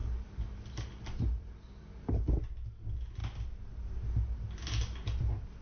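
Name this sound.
plastic bucket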